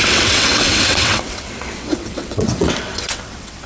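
Fingers rubbing and picking at fine trident maple roots and soil matted on a rock: a rustling hiss for about the first second and a half, then softer handling noises with a few light ticks and one sharp click near the end.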